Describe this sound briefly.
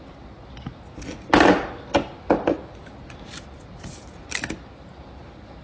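A few knocks and clicks as a nail polish bottle and small tools are handled and set down on a tabletop.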